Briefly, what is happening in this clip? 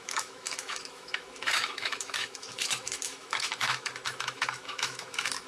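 Hard plastic toy housing being handled and taken apart by hand: irregular clicks and taps of plastic parts knocking together and against the table.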